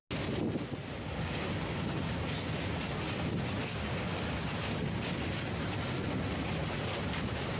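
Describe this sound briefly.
Goods train of open steel wagons running close by on a steel truss bridge: a loud, steady rattle and rumble of wheels on rails.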